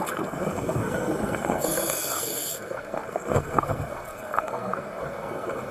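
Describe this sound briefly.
Scuba diver breathing through a regulator, heard underwater through the camera housing.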